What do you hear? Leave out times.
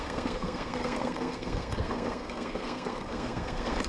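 Mountain bike ridden along dirt singletrack: steady wind rushing over the action camera's microphone with tyre and bike noise underneath, broken by a few sharp clicks and rattles.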